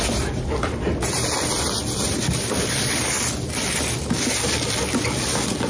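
Clear plastic bag and wrap rustling and crinkling as it is pulled off an acrylic box, with a few light clicks and knocks from handling the box and its foam packing.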